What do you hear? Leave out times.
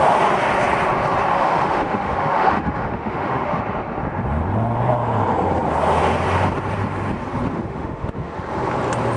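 Several cars pass on a highway with tyre and wind noise swelling and fading.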